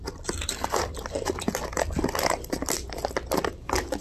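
Crunching of a freeze-dried Skittle being chewed, mixed with the crinkle of a foil candy pouch being handled: a quick, irregular string of sharp crackles, the sharpest near the end.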